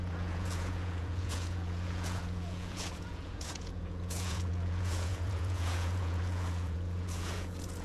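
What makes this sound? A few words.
beach ambience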